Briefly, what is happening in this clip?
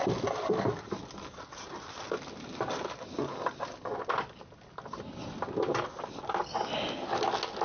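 Handling noise at a workbench: a small plastic bag crinkling, with scattered clicks and knocks as a power adapter is fitted to the base of a Makita cordless fan.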